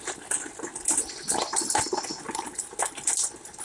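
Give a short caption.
Rain dripping and pattering close to the microphone: a dense, irregular run of small ticks and splashes.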